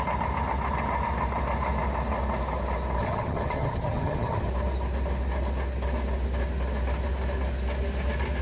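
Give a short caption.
Heavy diesel engine of a Shantui DH17 crawler bulldozer running steadily under load as it works its tracks through waterlogged sand, a deep, continuous drone.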